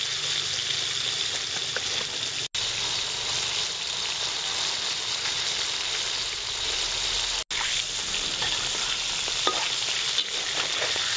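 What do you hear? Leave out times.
Whole fish deep-frying in hot oil in a steel wok: a loud, steady sizzle that starts as the fish hit the oil, broken by three very brief gaps. A metal spatula stirs the fish in the wok now and then.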